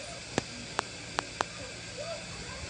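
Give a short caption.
A series of about eight sharp clicks or taps in two clusters over a steady hiss.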